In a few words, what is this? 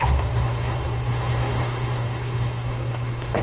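camera handling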